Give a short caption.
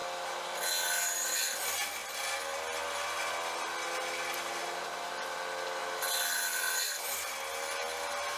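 Automatic bandsaw blade sharpener running.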